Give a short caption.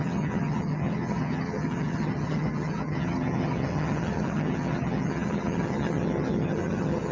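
Stainless steel soybean splitter and hull separator running steadily while processing soybeans: a constant mechanical drone with a low hum under a noisy hiss.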